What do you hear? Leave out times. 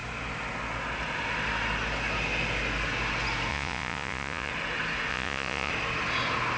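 Road traffic passing, a wash of noise that rises and fades in two long swells, with a few short bird chirps over it.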